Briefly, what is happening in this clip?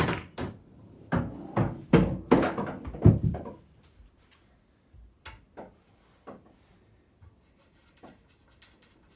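A pool shot on an English pool table.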